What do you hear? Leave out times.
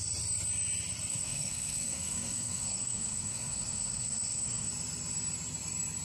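Chevy Caprice Classic engine being started after storage.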